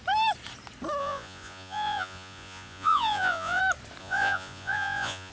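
A four-and-a-half-week-old puppy whining in a string of about seven short, high whimpers, the one about three seconds in longer and sliding down in pitch.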